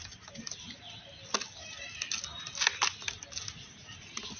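Dry cup-moulded chunks of yellow soil crumbled and crushed between fingers: irregular gritty crackles and crunches, with two sharper crunches about one and a half seconds in and near three seconds, as loose soil falls back into the basin.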